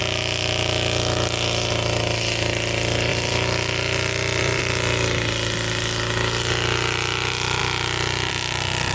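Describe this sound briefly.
Off-road competition truck's engine revving under load as it climbs a steep rocky slope.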